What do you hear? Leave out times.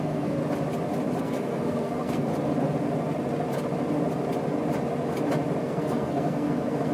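Combine harvester running while cutting wheat, heard from inside its cab.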